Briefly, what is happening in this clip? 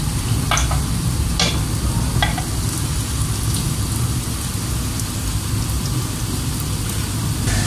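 Potato-and-chicken cutlets shallow-frying in hot oil in a flat pan, a steady sizzle.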